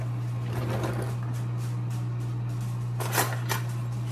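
Dishwasher running, a steady low machine hum, loud and noisy. Two short clatters come about three seconds in.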